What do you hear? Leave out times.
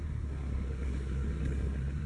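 Kobelco SK042 mini excavator's diesel engine running under work.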